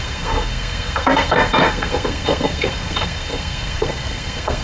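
Light metal clinks and taps of a hand tool against the fuel tank and fittings of a Coleman 530 stove, with three sharper clinks about one and a half seconds in, then lighter scattered ticks as the tool is worked into the pump tube.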